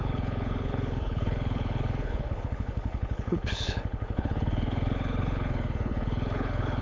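Motorcycle engine running at low revs with a steady chug of firing pulses. A short sharp noise comes about three and a half seconds in.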